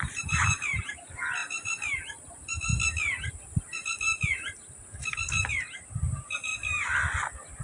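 A bird calling over and over, faint: a short, falling note repeated about once a second. Soft low thumps sound underneath.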